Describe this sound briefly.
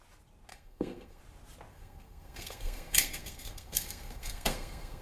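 Needle-nose pliers and stiff copper wire being handled while wire ends are bent into hooks and fitted onto a wall switch's terminal screws: scattered small metal clicks and light rustling.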